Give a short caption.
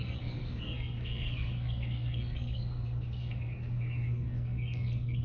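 Several songbirds chirping and singing.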